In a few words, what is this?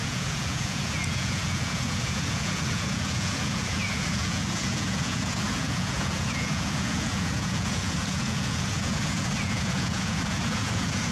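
ambient noise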